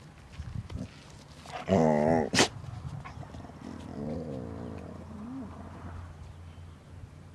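Dogs play-fighting: one gives a loud, wavering growl about one and a half seconds in, a sharp click follows at once, and a quieter wavering growl comes about two seconds later.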